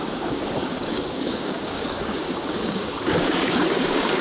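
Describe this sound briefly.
Rushing water of a shallow, rocky trout stream's riffles.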